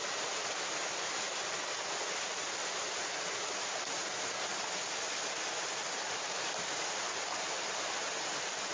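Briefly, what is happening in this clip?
Whitewater rapids rushing steadily.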